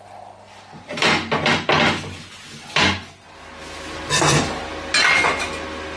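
Steel rectangular tubing clanking and knocking as lengths are laid down and set against magnetic welding squares: a run of about seven sharp metallic knocks, some in quick pairs.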